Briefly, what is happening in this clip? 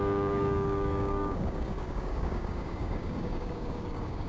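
Suzuki motorcycle engine running at a steady speed under heavy wind rumble on the microphone.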